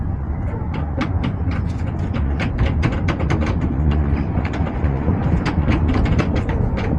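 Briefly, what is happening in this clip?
Chickens pecking close to the camera: many sharp, irregular taps over a low steady hum.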